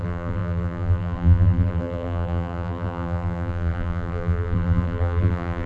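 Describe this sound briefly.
Distant jet airliner, a Boeing 737, landing and rolling out, its engine noise a low rumble mixed with gusty wind on the microphone.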